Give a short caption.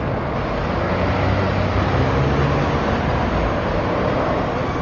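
Heavy trucks' diesel engines running and driving past in continuous lorry traffic.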